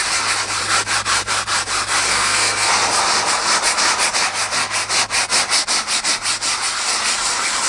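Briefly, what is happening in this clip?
Cloth truck-seat upholstery being scrubbed hard by hand, working degreaser spot remover into the stained fabric.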